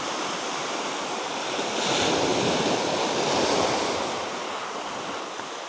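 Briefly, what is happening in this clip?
Sea waves washing on the shore.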